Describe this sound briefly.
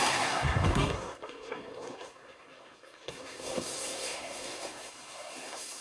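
Electric heat gun running with a steady blowing hum, melting old candle wax inside a jar.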